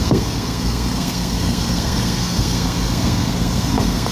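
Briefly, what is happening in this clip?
Knife clicking against a cutting board in a long, uneven run of short sharp taps as small gizzard shad are sliced into sashimi, over a steady low hum.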